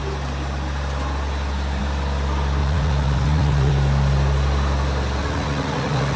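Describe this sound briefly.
JR HC85 series hybrid diesel limited express train pulling out of a station, its diesel generator engines running with a steady low drone as the cars roll by.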